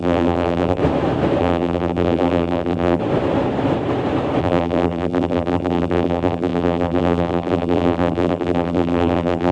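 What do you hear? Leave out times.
A building's ventilation system running with a steady, even whoosh of moving air and a low hum.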